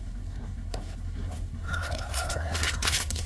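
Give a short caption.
Chickens clucking.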